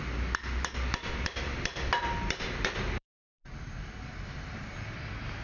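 A quick series of sharp metallic taps and clinks, some with a short ring, from metal tools and parts being worked at a car's wheel hub. After a brief cut to silence, only steady workshop background noise remains.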